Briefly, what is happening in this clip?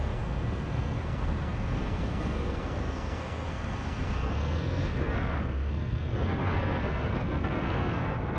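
Honda XRE 190 motorcycle's single-cylinder engine idling amid street traffic.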